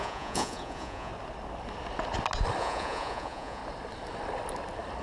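A few sharp metallic clicks from folding multitool pliers being opened and worked, the loudest about two and a half seconds in, over the steady hiss of calm sea lapping on a shingle beach.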